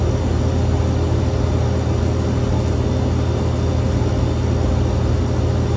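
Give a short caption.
Steady low hum of kitchen equipment, with a few faint taps of a knife on a plastic cutting board as fish is sliced.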